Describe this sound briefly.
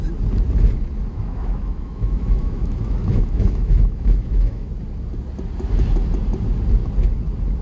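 A car being driven, heard from inside the cabin: a steady low rumble of engine and tyre noise.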